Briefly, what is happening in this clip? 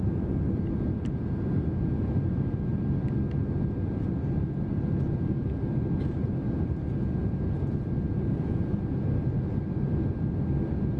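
Cabin noise inside a Boeing 767-300 airliner on approach with its flaps extended: a steady rumble of engines and rushing air, with a thin steady whine above it.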